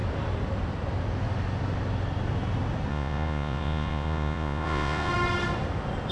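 Steady rumble of road and wind noise from riding a motorcycle in traffic. A vehicle horn sounds for under a second about four and a half seconds in, and a shorter, higher beep follows near the end.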